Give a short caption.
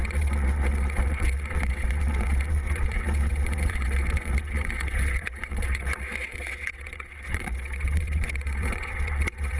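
Mountain bike descending a rocky dirt trail, heard from a camera riding on the bike or rider: a heavy, steady low rumble of wind and trail vibration with scattered rattling knocks.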